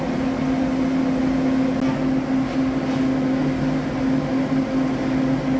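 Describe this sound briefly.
A steady hum throughout.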